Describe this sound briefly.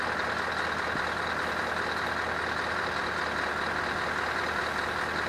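Scania 164L's 580 hp V8 diesel engine idling steadily.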